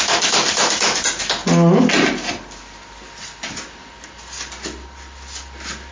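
A deck of oracle cards shuffled by hand, a rapid run of papery flicks lasting about two seconds, then a few single soft taps as cards are laid down one at a time on a wooden board.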